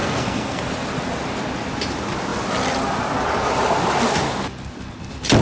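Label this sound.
ambulance siren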